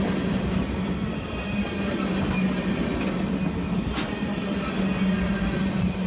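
Freight train of flatcars rolling past: a steady rumble from the wheels on the rails, with a couple of sharp clacks.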